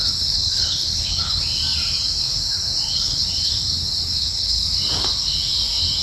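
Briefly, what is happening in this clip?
Steady, high-pitched insect chorus buzzing without a break, with scattered short high chirps over it and a low rumble beneath.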